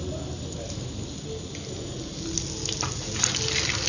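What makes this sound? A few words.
frying oil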